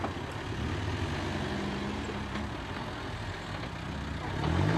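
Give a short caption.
Rayton Fissore Magnum 4x4's engine working under load as it crawls up a steep dirt slope off-road.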